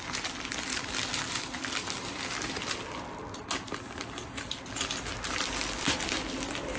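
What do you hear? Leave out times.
A padded plastic mailer crinkling and rustling as it is handled and opened and the boxed album is slid out.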